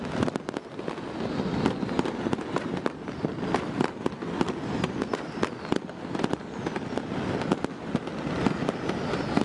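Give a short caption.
Many fireworks and firecrackers going off at once across a city: a dense, unbroken barrage of bangs and crackles.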